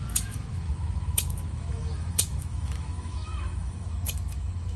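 Kitchen scissors snipping beetles: three sharp snips about a second apart, then a few smaller ones near the end, over a steady low rumble.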